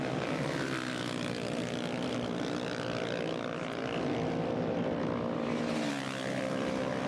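Several off-road motorcycle engines running hard as the bikes race past across the sand, their pitch shifting up and down as they go by.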